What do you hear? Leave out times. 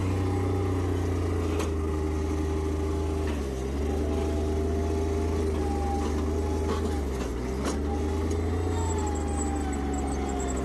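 Bobcat MT52 mini track loader's diesel engine running steadily.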